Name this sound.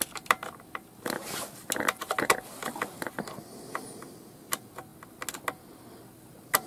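screwdriver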